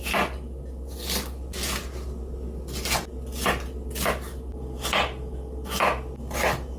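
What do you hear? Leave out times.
Knife chopping on a cutting board.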